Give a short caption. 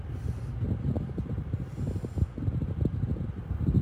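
Low, steady rumble of a car driving, heard from inside the cabin, with small scattered knocks and taps throughout.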